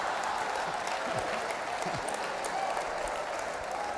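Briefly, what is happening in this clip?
A large congregation laughing and applauding in response to a joke.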